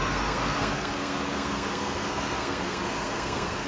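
Diesel bus engine idling close by, a steady even running sound with a hiss over it.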